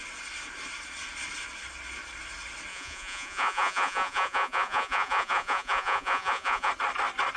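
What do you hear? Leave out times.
Hornby M7 model tank locomotive with a synchronised cold-water smoke unit, running steadily on a rolling road.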